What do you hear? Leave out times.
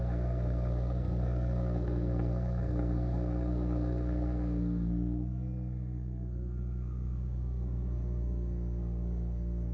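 2015 Subaru WRX's turbocharged 2.0-litre flat-four heard at its quad exhaust tips, just fired on a cold start.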